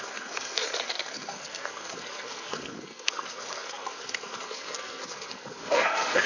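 Swimming-pool water trickling and lapping: a steady wash of water noise. Near the end it gives way to a louder noise.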